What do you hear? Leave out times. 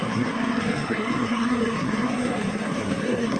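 Corn-puff snack extruder running steadily, a loud constant machine drone with a low hum and a faint steady whine.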